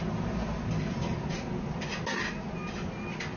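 Stainless steel stockpot and its lid clanking as they are handled: a few light taps and one loud metallic clank about two seconds in.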